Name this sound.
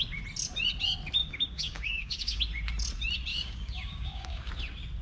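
bird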